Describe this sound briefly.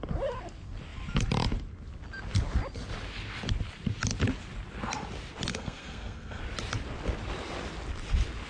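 Wind rumbling on the microphone, with irregular sharp knocks and rustles of fabric and gear moving close to it.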